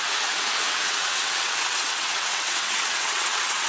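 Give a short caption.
Marx Santa Fe toy train running steadily around its track, its motor and wheels on the metal rails giving an even, hiss-like rattle.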